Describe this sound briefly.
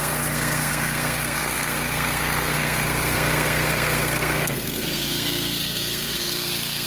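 Small gas engine of a Craftsman 22-inch wheeled string trimmer running steadily at speed.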